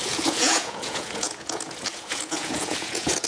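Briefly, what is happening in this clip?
Bubble wrap crinkling and rustling, with cardboard rubbing and scraping, as a bubble-wrapped inner box is pulled up out of a cardboard shipping box.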